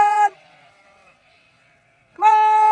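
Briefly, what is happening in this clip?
Zwartbles sheep bleating.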